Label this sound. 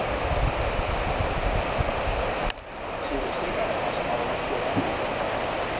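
river water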